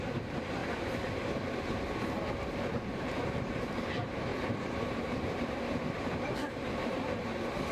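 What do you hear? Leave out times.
Suburban electric train (elektrichka) running at speed, heard from inside the passenger carriage: a steady running rumble and rattle with a faint steady hum, and occasional clicks of the wheels over rail joints.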